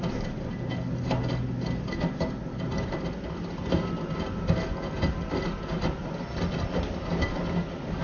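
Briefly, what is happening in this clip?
Front-loading washing machine in its wash phase: the drum turns, sloshing soapy water and tumbling the wet laundry with irregular splashes and knocks.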